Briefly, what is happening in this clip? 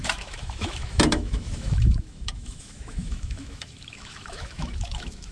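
Wind buffeting a GoPro microphone, with a few knocks from a landing net and rod being handled as a channel catfish is netted and lifted from the water.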